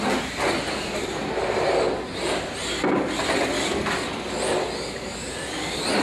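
Radio-controlled monster trucks driving across a hard floor, their motors whining up and down with the throttle, with one loud thump about three seconds in.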